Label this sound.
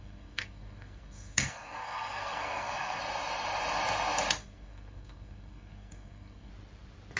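lighter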